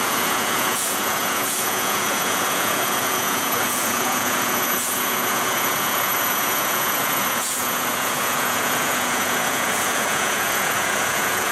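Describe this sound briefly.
Heavy vehicle engine running steadily as it moves a hydraulic boat trailer, carrying a fishing boat, down a launch ramp into the water. A few short clicks sound over it.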